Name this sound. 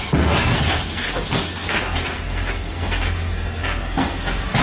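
truck loading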